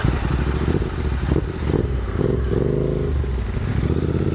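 Royal Enfield 650 parallel-twin motorcycle engine running under way, its pitch rising and dipping about halfway through, then holding steady.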